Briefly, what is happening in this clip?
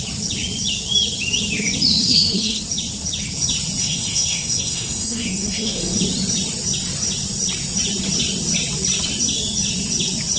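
Tropical tree-canopy ambience.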